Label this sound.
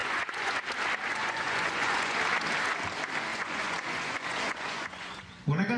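applause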